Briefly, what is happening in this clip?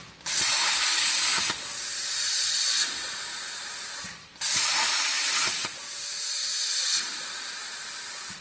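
Plasma cutter torch on a CNC table cutting steel plate, a harsh air-plasma hiss.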